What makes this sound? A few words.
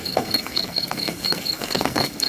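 cricket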